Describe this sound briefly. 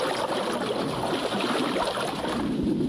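Ocean waves: a steady hiss of surf and churning water.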